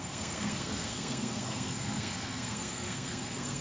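Steady low hum and hiss of background machinery, with a thin high whine over it.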